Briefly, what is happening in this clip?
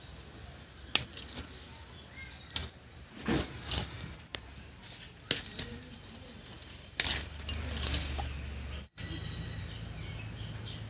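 Cauliflower leaves and their stalks being snapped off the head by hand.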